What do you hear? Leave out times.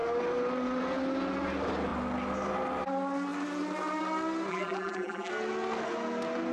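Aston Martin DBR9 GT1's 6.0-litre V12 racing engine accelerating past, its note climbing steadily in pitch.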